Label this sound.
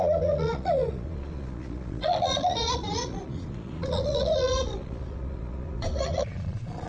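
baby laughter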